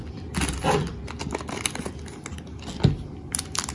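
Soft crinkling and rustling of plastic packaging as a just-cut blind bag is emptied and tiny enamel pins sealed in small plastic bags are handled, with scattered light clicks and taps.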